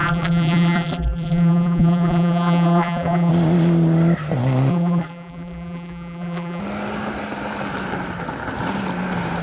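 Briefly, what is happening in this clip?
Rally cars, Mitsubishi Lancer Evolutions among them, driven hard around a tight tarmac course: engine pitch climbs and drops again and again as they accelerate and lift for corners, with tyre squeal and skidding.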